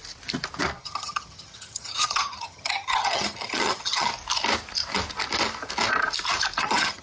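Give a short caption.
A person biting and chewing hard round ice cubes: a dense, irregular run of sharp cracks and crunches that goes on without a break.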